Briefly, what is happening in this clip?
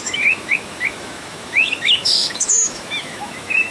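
Birds chirping and calling in quick runs of high notes and short trills, with brief pauses between, over a faint steady hiss.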